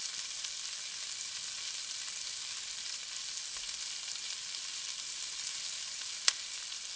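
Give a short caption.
Onions frying.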